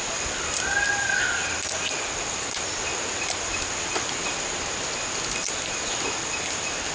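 Dry cinnamon bark snapping as it is broken by hand into a clay pot: a few sharp clicks, the strongest about one and a half, two and a half and five and a half seconds in. A faint steady high-pitched whine runs underneath, and a short bird call sounds about a second in.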